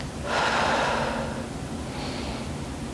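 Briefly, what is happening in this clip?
A woman breathing slowly and audibly while holding a yoga pose.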